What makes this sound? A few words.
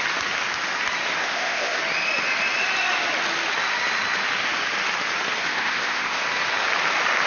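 applause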